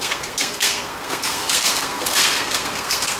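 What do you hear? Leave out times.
Metal spoon and table knife scraping and tapping in a baking-paper-lined tray while pressing a sticky marshmallow and puffed-rice mixture into place. Irregular clicks and scrapes with short pauses, busiest in two stretches.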